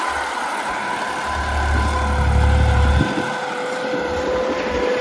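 New Holland 3032 Plus tractor's three-cylinder diesel engine running under load as it pulls a nine-tine cultivator through wet soil, with a steady whine over the engine note.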